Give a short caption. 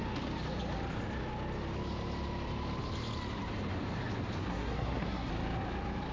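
Racing kart's nine-horsepower engine running at speed, its whine rising and falling again and again as it speeds up and slows, over a steady low rumble.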